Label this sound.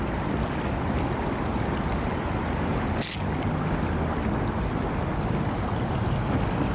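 ambient noise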